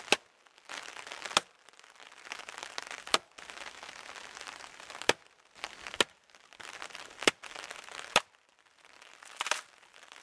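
A hatchet chopping into a dead, dry log: about eight sharp knocks at uneven intervals one to two seconds apart, the blade being driven along the log's natural split to cleave it lengthwise.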